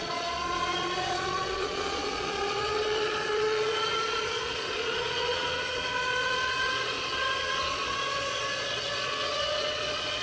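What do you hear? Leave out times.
A WWII-era Eclipse aviation inertia starter being hand-cranked, its flywheel spinning up through the gear set.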